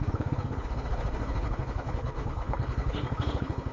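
Motorcycle engine running steadily while riding, its firing heard as a fast, even low pulsing, with road and wind noise over it.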